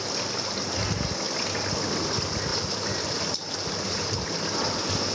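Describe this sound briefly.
Chicken and tomatoes cooking in oil in a karahi over a gas flame, giving a steady sizzling hiss.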